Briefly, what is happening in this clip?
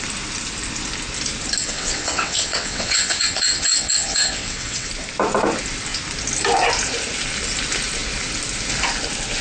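Chopped onions dropping into hot oil in a frying pan and sizzling.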